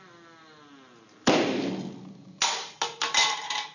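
Hydrogen burning at the hole in a Pringles can gives a faint buzzing whose pitch falls steadily as air is drawn in toward the ideal combustion ratio. About one and a half seconds in, the hydrogen–air mixture inside the can explodes with one sharp bang, followed by several clattering knocks as the can and lid land on the table.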